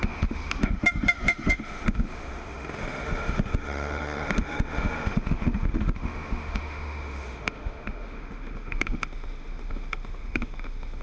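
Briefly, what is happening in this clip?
Small 60/80cc motor-bike engine running under way, its pitch rising and falling as the rider speeds up and eases off.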